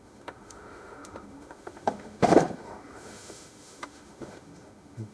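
Scattered light clicks and taps of painting tools being handled at the palette, with one louder brief clatter a little under two and a half seconds in.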